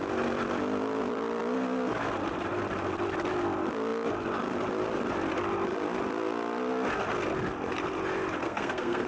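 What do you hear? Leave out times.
Dirt bike engine heard close up from the riding bike, its revs rising and falling again and again as the throttle is worked over rough, rocky single-track trail.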